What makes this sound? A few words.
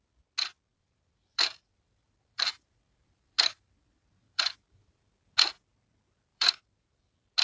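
clock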